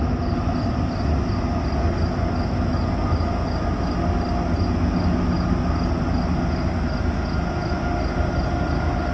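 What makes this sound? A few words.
train horn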